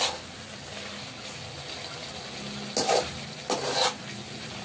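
Metal slotted spoon stirring cauliflower frying in masala in a metal pot: a low steady sizzle, with sharp scrapes and knocks of the spoon on the pot at the start and three more about three to four seconds in.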